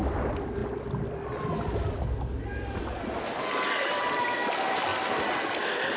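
Muffled underwater rumble of a swimmer stroking through the water. About three seconds in, it switches to open-air splashing as she reaches the pool wall, with voices shouting.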